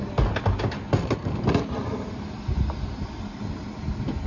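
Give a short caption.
Rear-loader garbage truck's engine running steadily as carts are tipped into the hopper.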